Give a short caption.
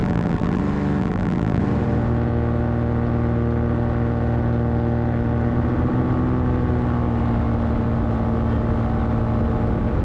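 Aerolite 103 ultralight's engine and propeller droning steadily, heard from the cockpit.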